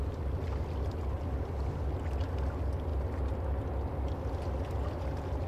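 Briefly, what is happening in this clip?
Container ship's diesel engine giving a steady low drone as the ship passes.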